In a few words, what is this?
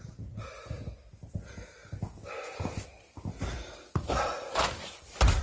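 breathing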